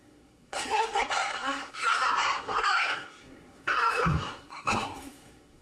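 A toddler laughing and giggling in several bursts, with a couple of low thumps about three and a half and four and a half seconds in.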